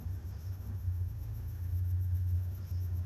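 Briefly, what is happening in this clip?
A vehicle engine idling, a steady low rumble.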